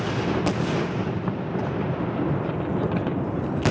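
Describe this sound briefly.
Aerial fireworks shells going off in a large display.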